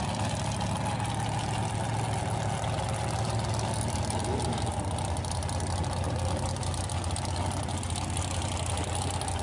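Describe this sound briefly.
Dragster engine idling loudly and steadily.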